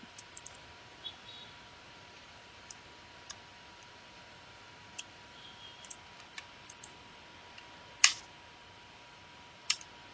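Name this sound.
computer click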